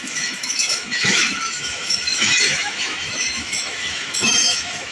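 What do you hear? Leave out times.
Jaffar Express passenger coaches rolling slowly past, their wheels clacking over a rail joint.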